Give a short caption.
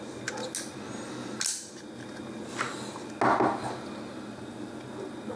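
Sony MPK-AS3 plastic underwater housing and HDR-AS100V action camera clicking and knocking as the camera is fitted into the housing and the housing is closed. The clicks are scattered and sharp.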